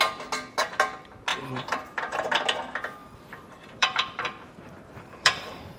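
Steel nut plate clinking and scraping against the inside of a Jeep Wrangler's frame rail as it is slid up into the frame by hand: a quick run of light metal clicks, another cluster about four seconds in, and one sharper knock near the end.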